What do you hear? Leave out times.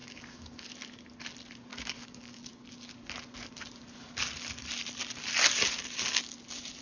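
Plastic cling wrap crinkling, rustling and tearing as it is handled.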